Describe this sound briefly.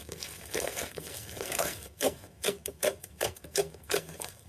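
Hands squeezing and kneading slime.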